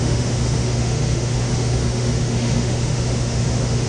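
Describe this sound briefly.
Steady low hum with an even hiss: the background noise of an interview-room recording, with no distinct events.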